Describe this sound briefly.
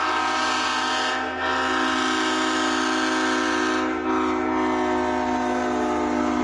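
Leslie multi-chime railroad air horns blowing one long chord.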